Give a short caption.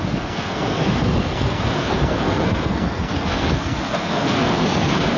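Surf breaking and washing up a stony beach, with wind buffeting the microphone; the noise swells and eases with the waves.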